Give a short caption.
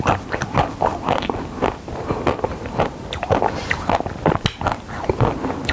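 Close-miked biting and chewing of Okdongja milk caramel ice cream bars: the coated bars crunch and crackle with each bite, and the chewing is wet, in a dense, irregular run of small clicks.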